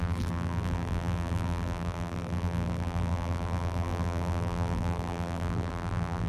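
Steady outdoor background noise: a fluctuating low rumble of wind buffeting the microphone over a faint hum of traffic.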